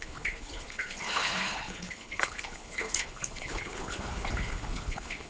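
Water splashing and dripping in a basin as something is washed by hand, in small irregular sloshes and drips.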